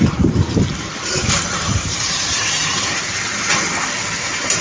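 Yogurt-marinated chicken pieces sizzling as they fry in a steel wok over a high flame while being stirred with a spatula. Knocks and scrapes come first, then a steady sizzle from about a second in, with a couple of sharp clicks of the spatula on the wok near the end.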